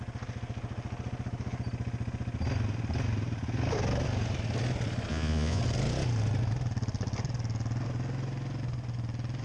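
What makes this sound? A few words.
ATV engine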